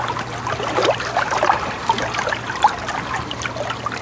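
Small lake waves lapping faintly over rocks and sand, in scattered light splashes and trickles.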